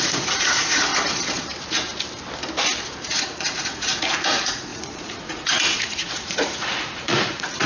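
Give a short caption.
Ratchet wrench with a long socket extension working the radiator's upper mounting bolts loose: irregular metallic clicks and clinks of the tool on the bolts and bracket, in several short spells.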